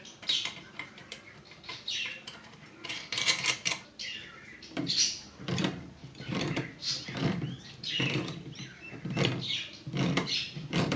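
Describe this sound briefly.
Cutting pliers clicking and scraping against a metal nut as it is turned and tightened on a bolt, in short irregular strokes. Voices can be heard in the background.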